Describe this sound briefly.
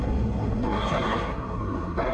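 Suzuki V-Strom 650's V-twin engine running on the move, heard from a camera mounted on the bike.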